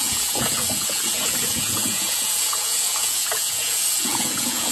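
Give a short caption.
Kitchen tap running steadily into a sink while raw chicken pieces are rinsed and rubbed by hand under the stream, with irregular splashing and sloshing of the pieces against each other and the sink.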